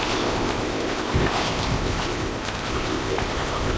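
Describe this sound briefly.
Steady, loud rush of river current flowing past the bridge pylons and around the wading angler's legs, loud enough that his voice can hardly be heard over it.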